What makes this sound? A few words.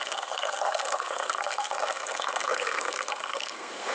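liquid pouring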